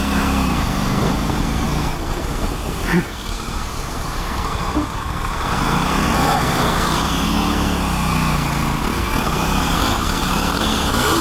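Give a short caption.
Motorcycle engine running under way.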